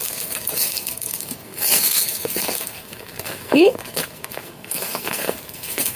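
Footsteps crunching on dry leaves and gravel, with scattered crackles and a louder rustle about two seconds in.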